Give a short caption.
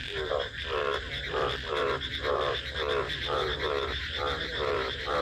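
Frogs calling from a pond after rain.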